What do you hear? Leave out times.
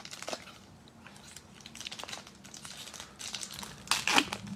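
Plastic wrapper of a Topps baseball card pack being torn open and crinkled by hand.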